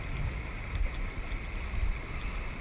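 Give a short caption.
Shallow river current running over a gravel riffle, a steady rush of water, with a few short low thumps on the microphone.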